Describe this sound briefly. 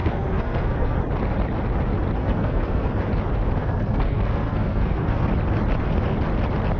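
Steady heavy wind rush and rumble on the microphone while riding a Honda PCX 125 scooter at speed, with the scooter's running and road noise blended underneath.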